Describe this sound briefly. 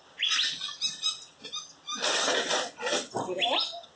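Shovels and a pick digging into dry, stony soil: repeated scraping and striking strokes in bursts, with a few short rising squeaks in between.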